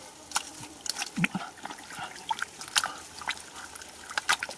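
Gloved hands working through thick wet mud, giving faint, scattered wet squelches and sharp little clicks at irregular intervals.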